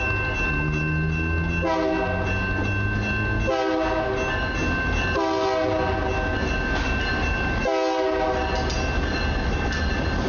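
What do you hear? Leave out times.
Horn of a Union Pacific EMD SD59MX freight locomotive sounding in several long blasts with short breaks.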